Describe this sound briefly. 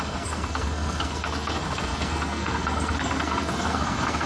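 Komatsu crawler bulldozer's diesel engine running steadily under load as it pushes dirt.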